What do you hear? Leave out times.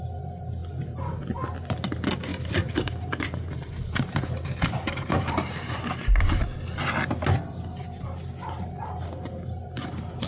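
Hands handling a plastic CD case and photo cards: sharp clicks, taps and rustling in two busy stretches, with a couple of brief low thumps, over a faint steady hum.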